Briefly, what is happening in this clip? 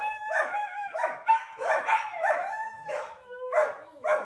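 Siberian husky howling in long, wavering calls that slide up and down in pitch, mixed with short yips and barks.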